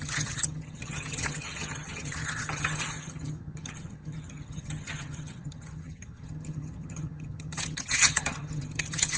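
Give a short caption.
Dry Camay bar soap crunching and crackling as it is cut and crumbled by hand, with flakes and small cubes breaking off.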